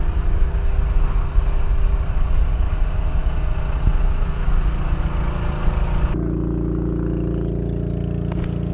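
An engine running steadily at a constant speed, with a rushing noise over it. About six seconds in the rushing cuts off abruptly, leaving the steady engine hum.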